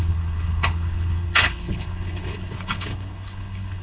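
A few faint, sharp ticks and taps of small plastic and metal calculator parts being handled and probed with a small tool, over a steady low hum.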